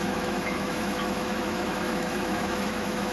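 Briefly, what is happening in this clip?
Steady hum of a kitchen fan running, with one constant tone.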